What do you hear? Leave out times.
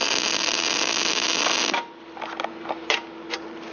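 MIG welder arc crackling and hissing as a bead is laid, in two runs.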